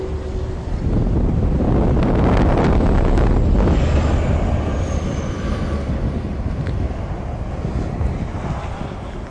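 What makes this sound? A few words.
wind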